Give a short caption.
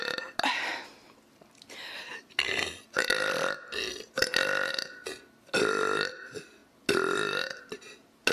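A woman burping over and over, one burp after another.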